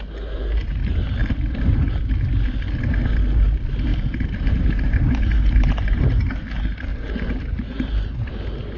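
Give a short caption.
Mountain bike riding a dirt forest singletrack: a continuous low rumble of wind on the handlebar-mounted microphone and knobby tyres rolling over packed dirt and leaves, with rattling from the bike.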